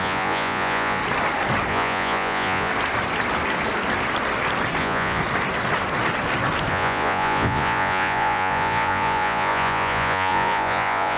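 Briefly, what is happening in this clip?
Theatre audience applauding, a dense, steady clapping that holds at one level throughout.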